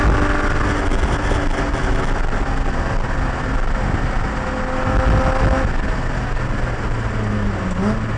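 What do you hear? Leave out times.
Race car engine at speed, heard onboard, its pitch repeatedly climbing under acceleration and dropping on lifts and downshifts, over heavy wind and road rumble.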